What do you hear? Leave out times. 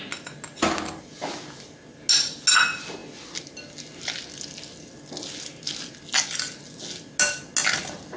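A metal fork stirring and mashing tuna and grated cheese in a glass bowl, clinking and tapping against the glass at irregular moments.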